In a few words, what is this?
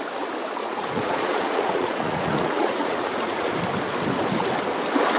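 river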